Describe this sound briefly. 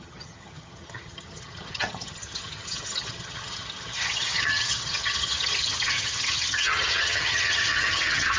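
Pişi, stretched yeast dough, deep-frying in a pot of hot oil.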